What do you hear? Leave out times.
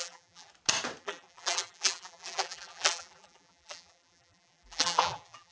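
Toy dart blaster firing over and over: about a dozen sharp clacks at uneven intervals.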